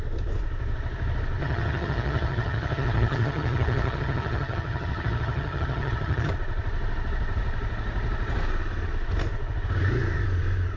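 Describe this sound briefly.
Honda CRF250 Rally's single-cylinder four-stroke engine running as the motorcycle is ridden slowly along a rough dirt trail. The pitch rises and falls with the throttle a few times. Scattered sharp knocks and clatter come as the bike jolts over bumps.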